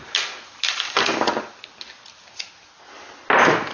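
Clicking and clattering of dice and casino chips at a craps table, a scatter of short clacks with the loudest clatter about three and a half seconds in.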